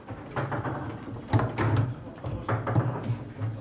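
Table football (foosball) being played: an irregular run of sharp knocks and clacks, about seven in four seconds, from the ball being struck by the figures and hitting the table.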